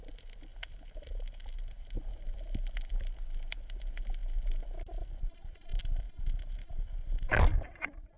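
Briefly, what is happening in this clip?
Underwater sound through a camera housing: a steady low water rush with faint scattered clicks.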